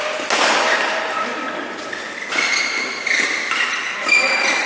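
Badminton racket hitting a shuttlecock during a rally: one sharp crack about half a second in, then lighter hits a second or so apart.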